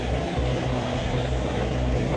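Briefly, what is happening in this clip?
A sailing catamaran's engine drones steadily under way, with wind and water rushing past the hull.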